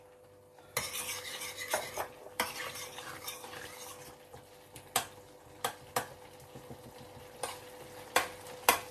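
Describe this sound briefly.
A metal spoon stirring thick sauce in a large stainless-steel roasting pan. It clinks and scrapes against the pan's sides and base in a run of sharp knocks.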